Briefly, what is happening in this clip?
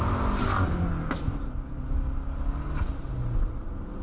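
A Mazda's engine pulling steadily from inside the cabin, with road noise under it.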